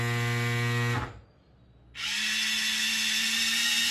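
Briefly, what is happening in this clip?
A mini washing machine's small electric motor runs dry, spinning its little pulsator in an empty bucket.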